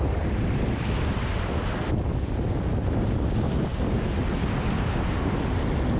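Ocean surf washing and breaking over the rocks of a jetty in rough water, a steady rush of whitewater, with wind buffeting the microphone.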